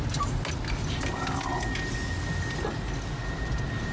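Inside a car's cabin while driving: a steady low engine and road rumble, with a few light clicks and jingling rattles and a faint steady high tone from about a second in.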